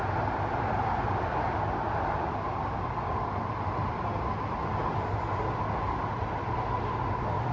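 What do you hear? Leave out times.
Cabin noise of an SMRT C751B metro train running at speed.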